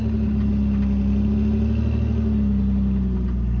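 2004 Jeep Wrangler LJ's 4.0-litre inline-six running at low revs under load as it crawls up a rock ledge, its note rising and easing slightly with the throttle.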